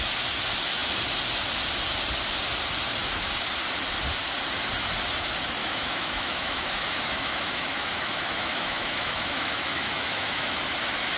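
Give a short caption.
Steady, even rushing of Cascade Falls, a tall waterfall pouring down a rock cliff.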